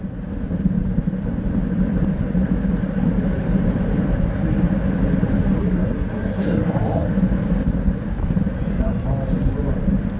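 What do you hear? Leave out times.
Steady wind and road noise on a bicycle-mounted action camera's microphone while riding at about 23 mph in a bike-race bunch.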